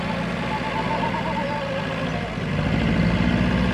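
Engine of a vintage car running slowly as the car drives past at walking pace, getting louder about three seconds in.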